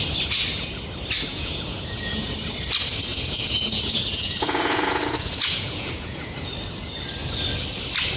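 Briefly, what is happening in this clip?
Wild birds chirping and calling.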